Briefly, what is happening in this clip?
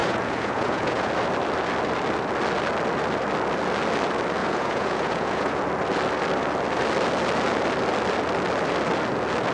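Suzuki SV650 motorcycle cruising at a steady speed: wind rushing over the microphone, with the V-twin engine's steady drone beneath.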